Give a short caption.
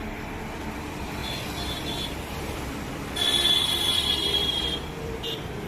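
Highway traffic: goods trucks, cars and motorcycles passing with a steady engine and tyre noise.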